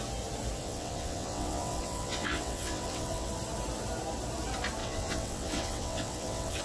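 Diced onions sizzling gently in oil in a nonstick frying pan: a steady hiss with a few small pops and clicks, the sharpest about two and a half seconds in.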